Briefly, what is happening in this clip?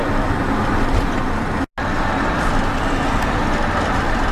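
Steady road and engine noise heard from inside a moving car, with a low hum under the tyre noise.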